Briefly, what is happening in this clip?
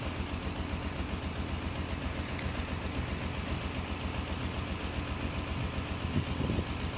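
A small engine running steadily at idle, with a fast even pulse.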